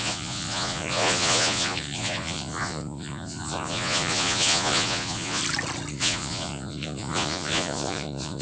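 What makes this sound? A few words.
water lapping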